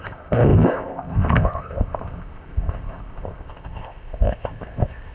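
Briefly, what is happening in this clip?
Muffled underwater gurgling and bubbling, with irregular knocks and rustles of a diver's hands moving over the riverbed, heard through a camera held under water.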